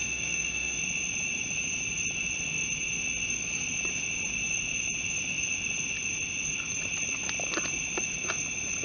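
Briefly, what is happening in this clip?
Night insects buzz steadily at two high pitches.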